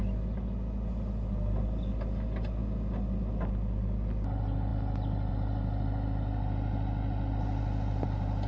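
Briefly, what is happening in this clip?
Diesel engine of a JCB 3DX Xpert backhoe loader running steadily under load as it digs and dumps soil into a trolley, with a tractor engine running alongside.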